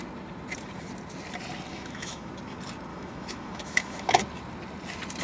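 Low steady hum inside a car cabin, with scattered small clicks and rustles as a paper food wrapper and a drink cup are handled; a short sharp clatter comes a little after four seconds in.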